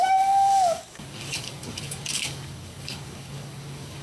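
A gray cat meows once: one call about a second long that rises in pitch and then holds steady. A few faint clicks follow.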